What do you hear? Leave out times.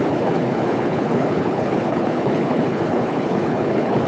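Steady in-flight cabin noise inside a KC-10A Extender tanker: an even rushing roar of airflow and engines with no single tone standing out.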